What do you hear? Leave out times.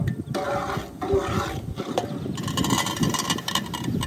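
Metal kitchenware being handled at a large aluminium pot of syrup: a spoon and metal bowls clinking and scraping.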